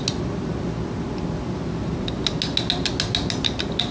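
Glass test tubes and metal tube caps being handled while two broth cultures are mixed: a couple of light clicks, then from about halfway a rapid run of sharp light clicks, several a second, as glass and metal knock together.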